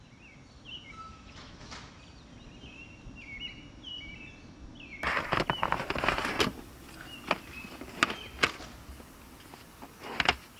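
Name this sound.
gun case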